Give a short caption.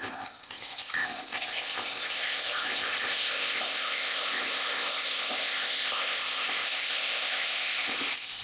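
Whole spices frying in hot oil in a pressure cooker, with a crackling sizzle.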